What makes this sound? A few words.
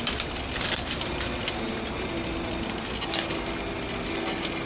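twigs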